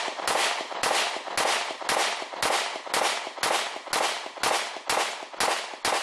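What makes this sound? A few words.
pistol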